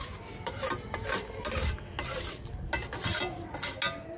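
Perforated steel skimmer stirring hot milk in a steel pan, scraping the metal in a run of short rasping strokes, with one sharper metal knock about four seconds in.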